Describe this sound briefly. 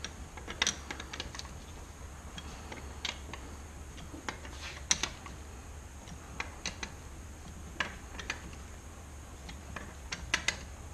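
Tools clinking now and then as they are handled.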